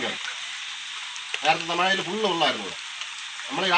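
Steady hiss of water, with a man speaking briefly in the middle.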